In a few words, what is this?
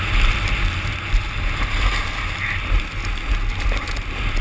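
skis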